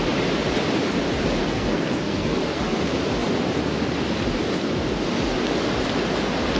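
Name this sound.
ocean waves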